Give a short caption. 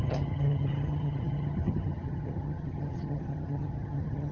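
Cabin of an Öresundståg electric train slowing to a stop, with a steady low rumble from the running gear.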